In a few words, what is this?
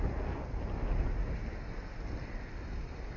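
car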